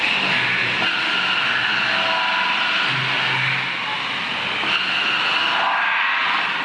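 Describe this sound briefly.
CNC metal spinning lathe forming a large sheet-metal dome: the forming roller pressed against the spinning blank gives a sustained high squeal over a low machine hum.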